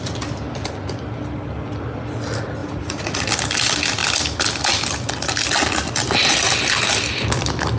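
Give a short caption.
Foil trading-card pack being torn open and crinkled by hand.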